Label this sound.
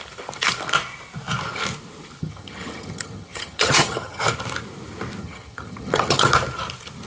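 plastic pages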